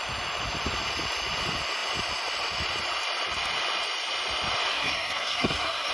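Steady hiss of a TIG (argon) welding arc on a stainless steel pipe joint.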